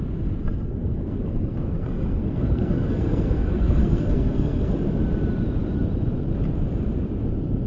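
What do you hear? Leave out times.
Wind rushing over the microphone of a camera carried in flight on a tandem paraglider.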